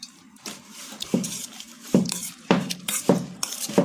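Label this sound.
spoon in pot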